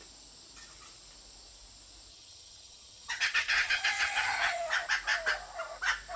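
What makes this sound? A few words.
poultry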